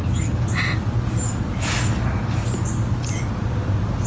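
A dog licking and mouthing a towel after a meal of raw pork ribs: a few wet licks and smacks, with short high squeaky chirps, over a steady low hum.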